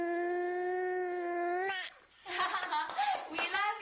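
A young child's voice holding one long, steady 'aah' for about two seconds, then a short pause and a few shorter babbled sounds near the end.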